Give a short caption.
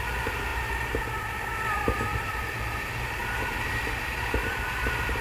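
Airflow rushing over the microphone of a camera carried by a tandem paraglider in flight, a steady rumble with faint wavering whistles.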